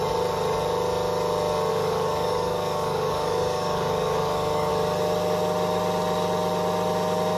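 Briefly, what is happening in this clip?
Small electric motor running, spinning a magnet disc beneath a ring of copper coils, with a steady hum and whine.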